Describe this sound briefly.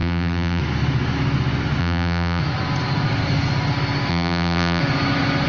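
Several Southern Pacific diesel locomotives running hard under load, their engines a steady low drone.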